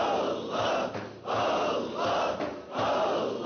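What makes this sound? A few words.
chanting crowd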